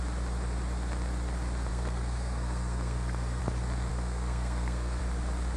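Steady hiss and low electrical hum of an old film soundtrack, with one faint click a little past halfway; no drilling or other action sound is heard.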